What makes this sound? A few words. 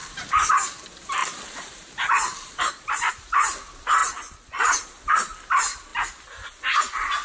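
capuchin monkey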